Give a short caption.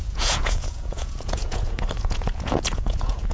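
Close-miked handling and eating sounds of a soft cream-filled durian crepe.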